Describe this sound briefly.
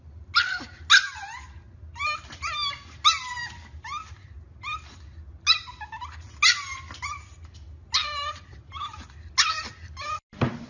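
Pug puppy yipping and whining in short, high-pitched barks, one or a few at a time with pauses between.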